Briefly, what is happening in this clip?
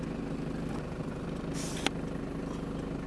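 An engine idling steadily.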